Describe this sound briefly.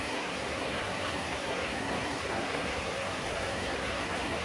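Steady rain falling, an even unbroken hiss with no separate drops or knocks standing out.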